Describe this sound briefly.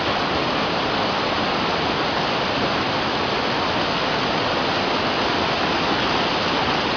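Waterfall cascading over boulders: a steady rush of white water that does not let up.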